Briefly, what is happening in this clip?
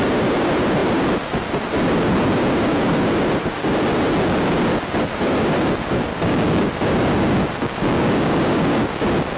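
Skydiving freefall wind rushing over the camera's microphone at over 100 mph: a loud, continuous rush of air, buffeted by many quick, irregular dips.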